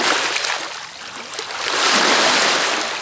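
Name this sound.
sea waves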